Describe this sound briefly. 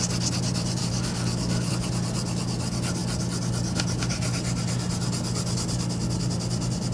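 Soft 6B graphite pencil held sideways, shading rapidly back and forth across paper in a continuous dry scratching rub, over a steady low hum.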